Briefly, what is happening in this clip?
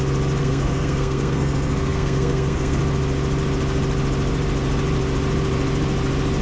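Helicopter in flight.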